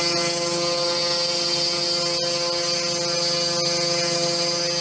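CNC router spindle motor running steadily with a constant whine and a high hiss while its bit mills a groove into a wooden board.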